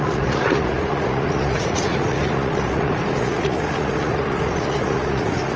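Steady background noise with a faint steady hum, like traffic, and two quick light knocks about half a second in.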